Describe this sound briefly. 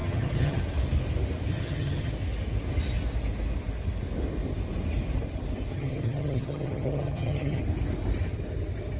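Freight train of boxcars and autorack cars rolling past, a steady low rumble of steel wheels on rail.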